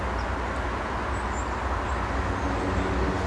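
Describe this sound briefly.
GE C40-9W diesel locomotives approaching: a steady low engine drone and rumble that grows gradually louder, with a few faint high chirps over it.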